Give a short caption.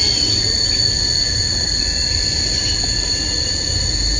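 Steady high-pitched drone of a forest insect chorus (crickets or cicadas).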